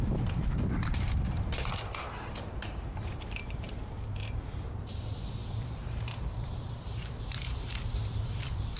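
Aerosol spray-paint can spraying a black fill onto a concrete wall in short hissing bursts, with clicks and knocks from handling. A loud rumble of movement comes in the first couple of seconds.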